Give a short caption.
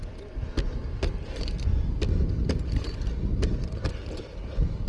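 Metal climbing hardware on a lineman's harness — carabiners and the pole strap's fittings — jangling and clicking in irregular sharp clicks as he climbs a wooden utility pole, over a steady low rumble of wind on the head-mounted camera.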